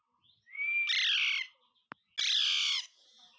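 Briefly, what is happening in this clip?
Young Alexandrine parakeet giving three harsh squawks.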